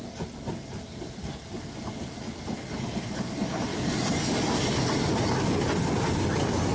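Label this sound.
steam locomotive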